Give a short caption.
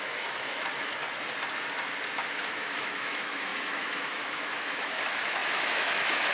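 OO gauge model freight train, a Hornby Class 56 locomotive hauling a rake of wagons, running along the layout track. It makes a steady rolling hiss of wheels on rail.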